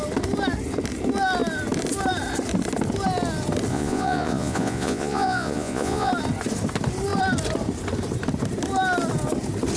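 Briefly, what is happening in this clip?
Alpine slide sled running fast down its track with a continuous clattering rumble.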